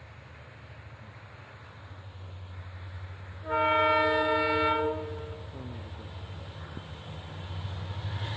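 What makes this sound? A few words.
passenger train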